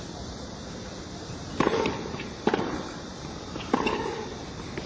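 Tennis ball struck with rackets in a rally: a serve and the shots that follow, four sharp knocks about a second apart with fainter ball bounces between.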